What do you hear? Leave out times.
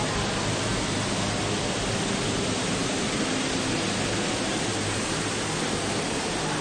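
Steady, even rush of falling water in an indoor water installation, loud and unbroken.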